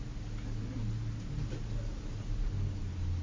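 A steady low hum, with faint scratches of a pen drawing on paper.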